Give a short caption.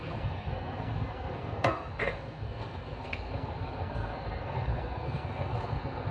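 Raw cow's milk being scooped with a plastic dipper and poured into a basin, splashing, over a steady rushing background noise.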